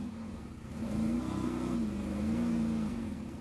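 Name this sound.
car engine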